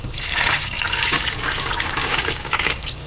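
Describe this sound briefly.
Live crayfish being tipped into a stockpot of boiling water: bubbling and splashing water.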